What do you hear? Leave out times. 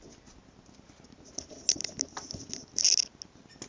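Handling noise.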